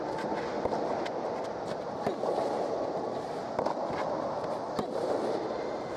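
Soft tennis rally: the soft rubber ball struck back and forth by rackets, sharp pops about every second and a half, over steady background noise.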